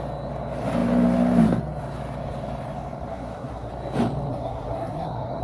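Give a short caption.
Snapper XD 82-volt brushless battery snow broom running steadily while it is pushed through snow, with several short, louder surges as it clears snow.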